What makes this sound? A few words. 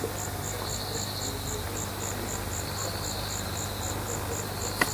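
cricket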